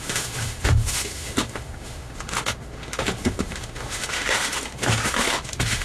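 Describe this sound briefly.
Foil wrappers of Panini Phoenix football card packs crinkling and rustling as packs are pulled from the box and handled, with many sharp crackles.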